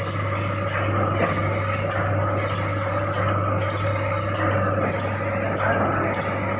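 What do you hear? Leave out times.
Automatic screen printing machine running.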